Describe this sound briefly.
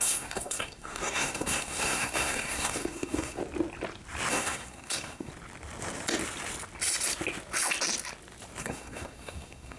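Chewing and crunching of catfish head in banga soup, in many short, irregular bursts of mouth noise.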